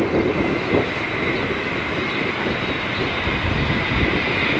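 Twin Pratt & Whitney Canada PW545C turbofans of a Cessna Citation XLS+ business jet running steadily: a continuous high whine over a low rumble.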